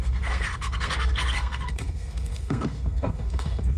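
Liquid craft glue being squeezed from a squeeze tube along the edge of a cardstock panel: a soft hiss for the first two seconds or so, then a few light clicks and taps as the cardstock is handled and pressed shut.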